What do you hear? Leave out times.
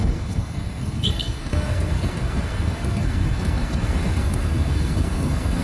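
Busy city street traffic: a steady engine rumble from passing vehicles.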